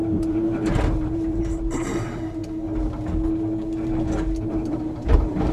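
Scania timber truck's hydraulic loader crane running with a steady whine and engine hum, with scattered clunks. A short hiss comes about one and a half seconds in, and a heavy thump a little over four and a half seconds in.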